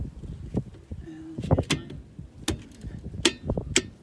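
Chrome hubcap being pressed and knocked onto a trailer wheel by hand: a run of sharp metallic clicks and knocks, the strongest four in the second half.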